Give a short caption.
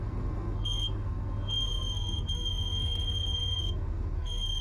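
A light aircraft's engine and propeller drone steadily in the cabin.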